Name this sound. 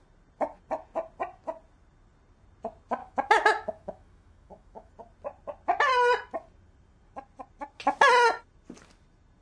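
rooster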